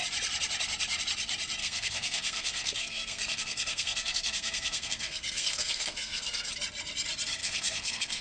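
Wire whisk beating a thin glaze of pineapple juice, brown sugar and mustard in a mixing bowl: fast, even strokes with the wires scraping and rubbing against the bowl and swishing through the liquid.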